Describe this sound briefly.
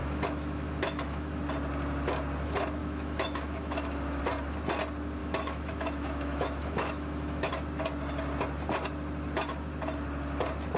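Base machine's engine and hydraulics running steadily while a Naarva S23 guillotine felling head shears and handles small birch trees, with many sharp cracks and snaps of wood and branches.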